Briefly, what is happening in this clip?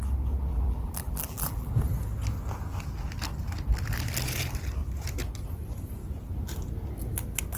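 A lop-eared rabbit biting and chewing basil stems: irregular sharp crunches that come in short runs.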